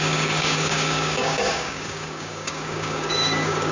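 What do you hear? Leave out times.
Spinach and cream sizzling as they reduce in a stainless steel frying pan on an induction hob.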